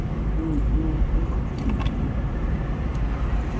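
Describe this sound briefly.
Road and engine rumble heard from inside a car's cabin while cruising at highway speed: a steady low noise.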